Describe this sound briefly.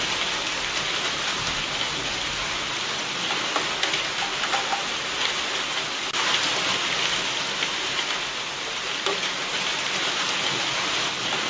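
Steady heavy rain hissing without a break.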